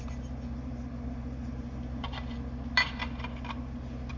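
A steady low machine hum, with a few light metallic clinks of hardware or tools between about two and four seconds in; the loudest clink comes near three seconds.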